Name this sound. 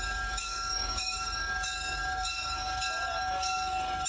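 locomotive bell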